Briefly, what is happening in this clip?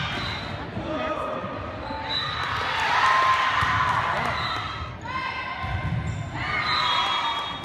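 Volleyball rally in a gymnasium: players' and spectators' voices shouting and cheering, with the ball being hit, all echoing in the hall.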